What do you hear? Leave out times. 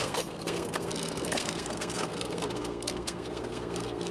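Car engine running at low speed while the tyres crunch and pop over a gravel road, heard from inside the car.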